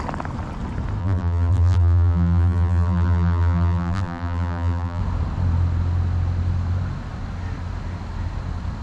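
A splash of water at the very start. Then the steady low hum of a passing motor vehicle swells and fades over several seconds, with two sharp clicks along the way.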